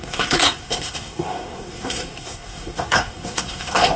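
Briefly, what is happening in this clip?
Scattered light clinks and knocks of small hard objects being handled.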